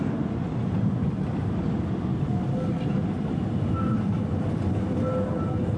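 Electric tram passing close at low speed: a steady rumble of wheels on rails, with brief faint whining tones coming and going.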